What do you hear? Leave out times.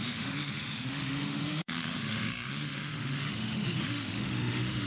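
Several motocross bikes racing, their engines revving up and down with the throttle as they ride the track.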